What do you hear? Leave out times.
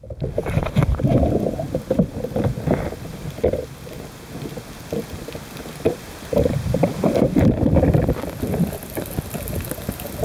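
Seawater and wind rushing against a camera at the surface.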